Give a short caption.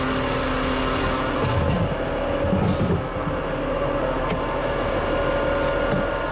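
Concrete mixer truck's diesel engine running steadily with a low hum.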